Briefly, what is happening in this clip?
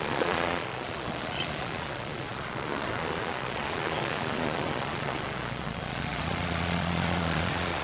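Small surf breaking and washing up a sandy beach.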